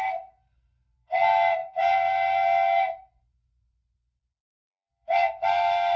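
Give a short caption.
Steam-type boat whistle tooting at one steady pitch: a quick run of short toots.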